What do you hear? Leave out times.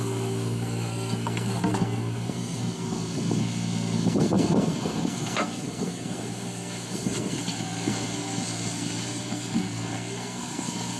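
Takeuchi mini excavator's diesel engine running steadily while the steel bucket scrapes and pushes soil and stones.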